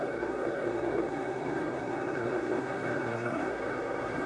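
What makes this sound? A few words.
vacuum pump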